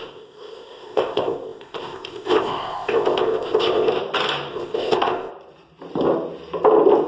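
White wooden bed slats and panels being handled, knocking and clattering against each other and the tile floor in several separate bursts.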